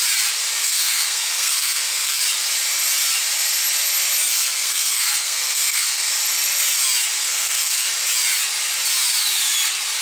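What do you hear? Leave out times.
Electric angle grinder with an abrasive disc grinding down a wooden spoon blank, the motor's whine dipping and recovering over and over as the disc is pressed against the wood and eased off.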